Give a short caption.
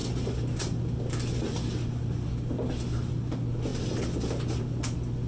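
A cat running and pouncing in a One Fast Cat exercise wheel: irregular pattering of paws and sharp clicks of claws on the wheel's plastic track, over a steady low hum.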